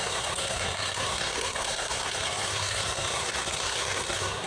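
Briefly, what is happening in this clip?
Caterpillar D7 steel-tracked crawler's diesel engine running steadily as it crawls along towing a sheepsfoot roller, with the clatter of its steel tracks.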